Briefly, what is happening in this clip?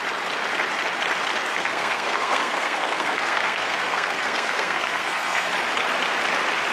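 Arena crowd applauding steadily, an even patter of clapping.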